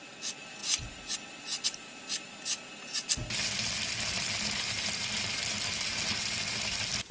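A kitchen knife shaving burdock root into thin slivers, with about ten quick scraping strokes. About three seconds in, this gives way to beef and burdock simmering in broth in a pan with a steady hiss, which cuts off abruptly near the end.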